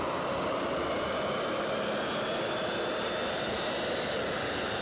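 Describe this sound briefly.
BMW sedan's engine pulling under load on a chassis dyno, its pitch rising slowly and steadily as the revs climb, under a loud rushing whine from the dyno rollers.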